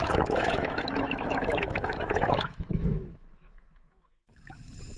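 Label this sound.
water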